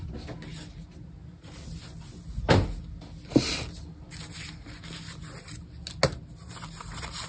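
Planner supplies being handled on a desk: quiet rustling and handling broken by three sharp knocks, at about two and a half, three and a half and six seconds in.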